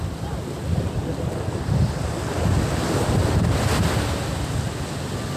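Sea waves washing ashore, with wind buffeting the microphone in gusts; the surf swells loudest about three to four seconds in.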